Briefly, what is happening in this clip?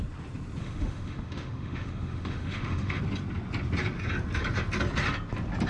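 Pickup truck towing a red forage wagon over a bumpy field track.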